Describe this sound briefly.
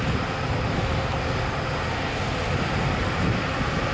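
Heavy diesel earthmoving machinery (bulldozers and dump trucks) running steadily under load. A reversing alarm beeps in short runs of repeated beeps now and then.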